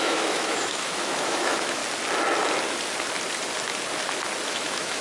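Light rain falling steadily, a soft even hiss with a few faint drop ticks near the end.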